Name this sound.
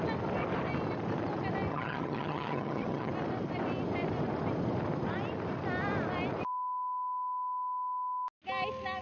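wind noise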